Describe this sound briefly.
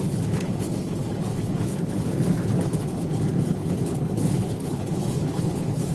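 Car driving at speed on a snow-covered road, heard from inside the cabin.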